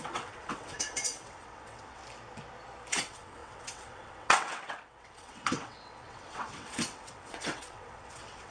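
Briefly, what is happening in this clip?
Steel core laminations being pried and broken off a burnt sign ballast by hand and dropped into a metal tray.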